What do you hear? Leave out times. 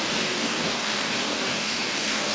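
Minitrix N gauge model trains running on the track: a steady whirring hiss of small motors and metal wheels on the rails, with a faint lower hum that comes and goes as trains pass.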